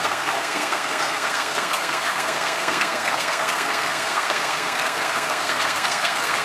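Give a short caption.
Thick yogurt-and-poppy-seed curry bubbling and sputtering in a pan over a high gas flame, a steady crackling hiss with a few faint ticks.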